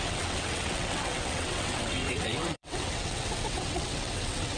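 Steady outdoor background noise with faint voices of a crowd, broken by a momentary dropout to silence about halfway through.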